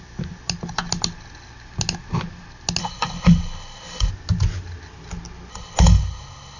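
Computer keyboard keystrokes and mouse clicks, scattered and irregular, with one much louder click about six seconds in.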